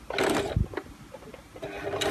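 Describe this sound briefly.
Singer Heavy Duty 4432 sewing machine stitching leather. Light scattered clicks and knocks give way to one sharp knock.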